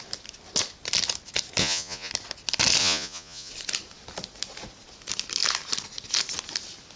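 Cardfight!! Vanguard booster pack wrapper crinkling and tearing as it is opened, a quick run of crackles with a louder, longer rip about three seconds in.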